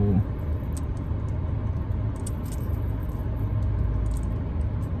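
Steady low rumble of a car idling, heard from inside the cabin, with a few faint light clicks as a jointed plastic swimbait lure and its treble hooks are handled. A brief hummed voice tone sounds at the very start.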